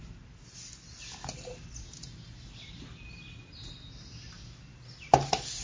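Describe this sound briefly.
Food-preparation handling sounds: irregular knocks and clatters, in clusters, as chunks of cut onion, garlic, peppers and tomato are dropped and slid from a wooden cutting board into the plastic bowl of a food processor.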